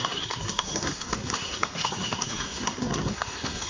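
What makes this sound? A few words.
horse hooves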